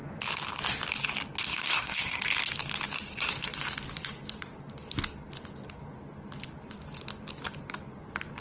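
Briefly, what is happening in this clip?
Crinkling and rustling of plastic-bagged nail-part packets being handled.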